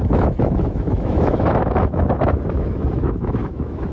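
Wind buffeting the camera's microphone in loud, uneven gusts.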